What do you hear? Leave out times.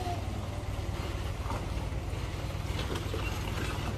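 Heavy diesel truck engine running at a steady idle, a continuous low rumble.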